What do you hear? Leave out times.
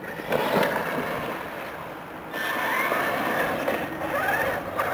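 Traxxas E-Maxx electric RC monster truck's twin motors and geartrain whining in bursts, the pitch rising and falling with the throttle as it crawls up rock, its tires scrabbling on the stone.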